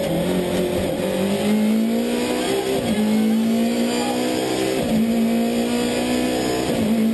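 Rally car engine heard from inside the cabin under hard acceleration: the revs climb over the first two seconds, then hold high, with brief dips about three, five and seven seconds in.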